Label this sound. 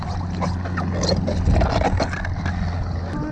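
water splashing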